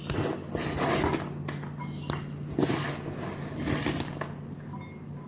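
A few light clicks and soft rustles of chopped food being handled over a glass bowl, at irregular moments, over a steady low hum.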